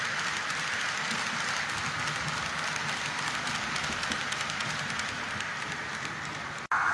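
Märklin H0 model train running on its track: a steady motor whine and rolling hum with faint rapid clicking. Near the end the sound drops out for an instant, then a louder whine resumes.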